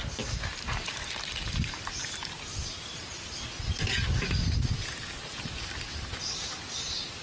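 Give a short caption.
Wire-mesh strainer scooping spaghetti out of a wok of hot water and tipping it into a stainless-steel bowl: water splashing and dripping.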